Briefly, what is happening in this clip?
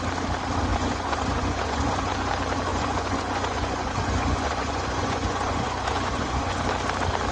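Motorcycle engine running steadily at cruising speed, mixed with wind and road noise from riding.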